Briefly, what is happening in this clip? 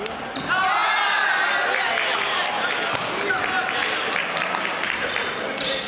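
Badminton rackets striking a shuttlecock again and again in a rally, sharp hits ringing in a large wooden-floored gym hall.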